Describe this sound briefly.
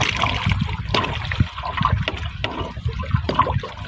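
Sea water sloshing and slapping irregularly against the hull of a small boat.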